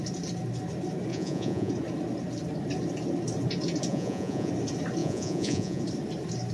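Heavy rain coming down in sheets: a steady rush of falling water, with scattered sharp ticks of individual drops and splashes.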